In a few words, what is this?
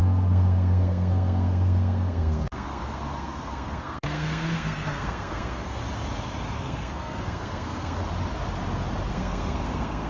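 bus engine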